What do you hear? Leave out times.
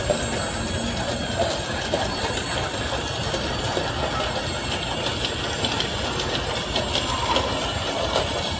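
Battery-powered Disney Monorail toy train running along its plastic beam track: a small electric motor whirring steadily, with faint clicks.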